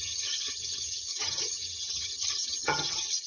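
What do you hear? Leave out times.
Mustard seeds heating in hot oil in a pressure cooker.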